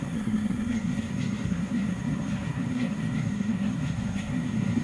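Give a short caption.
Steady low hum throughout.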